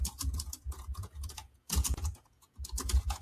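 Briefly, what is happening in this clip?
Typing on a computer keyboard: a fast, irregular run of key clicks.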